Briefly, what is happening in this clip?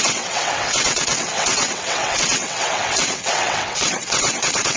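British STEN Mark II submachine gun firing 9mm blanks.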